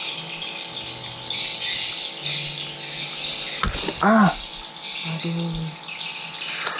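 Birds chirping over a steady high hiss. A sharp click comes a little before the middle, followed at once by one short, loud call, the loudest sound.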